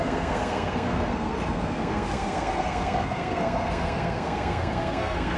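SEPTA Market-Frankford Line M4 subway-elevated train moving alongside the platform: a loud, steady rumble of wheels on rail with a motor whine slowly falling in pitch as the train slows.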